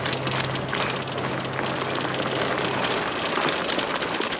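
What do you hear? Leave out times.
E-bike rolling along a dirt trail, its tyres crackling and crunching over the ground.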